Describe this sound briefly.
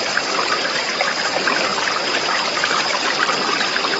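Small spring-fed mountain brook trickling over stones, a faint, steady water sound. A thin, steady high-pitched whine runs alongside it.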